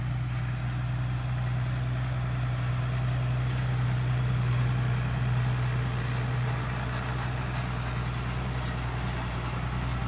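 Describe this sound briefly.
Tractor diesel engine running at a steady speed while it pulls a rotary hay rake, with a hiss of the rake's turning tines sweeping the hay.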